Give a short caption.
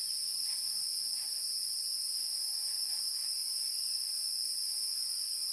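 A steady, high-pitched insect chorus chirring without a break.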